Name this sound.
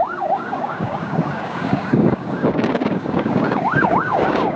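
siren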